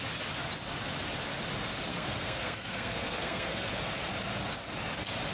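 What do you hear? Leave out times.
Outdoor forest ambience: a steady high-pitched whine over an even background hiss.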